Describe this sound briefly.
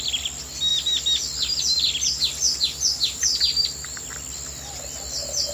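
Birds singing.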